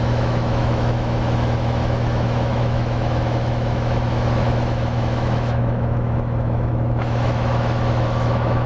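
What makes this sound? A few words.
airplane engine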